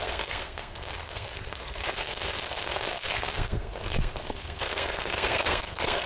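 Clear plastic clothing packaging crinkling and rustling as it is handled, with one dull thump about three and a half seconds in.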